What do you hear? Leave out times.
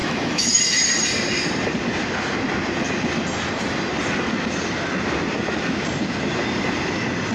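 CSX double-stack intermodal freight train rolling past at steady speed: continuous wheel-on-rail rolling noise.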